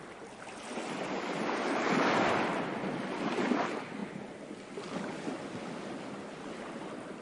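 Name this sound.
ocean waves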